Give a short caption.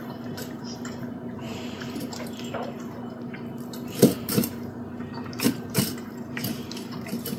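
Dog eating pieces of steak from a small ceramic bowl: faint chewing and licking.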